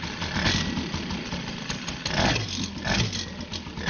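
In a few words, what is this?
outboard motor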